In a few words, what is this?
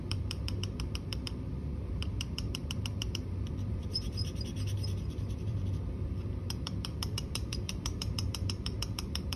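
spatula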